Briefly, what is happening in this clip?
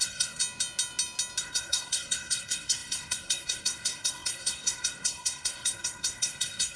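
Railroad crossing bell, 1960s equipment original to the crossing, ringing steadily with rapid, even strokes while the crossing is active.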